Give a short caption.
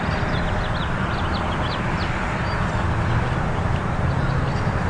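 Steady low outdoor background rumble, with faint, short bird chirps scattered through it.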